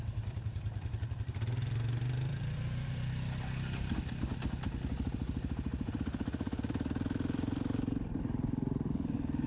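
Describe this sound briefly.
Dirt bike engine running on a rough trail ride. It is mostly off the throttle and low for the first two-thirds, with light rattling over rough ground.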